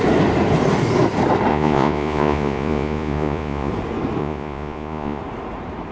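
Tobu 10000-series electric commuter train pulling out of the station, its wheels clattering over the rail joints as the last cars pass, the sound fading gradually as it runs away into the distance.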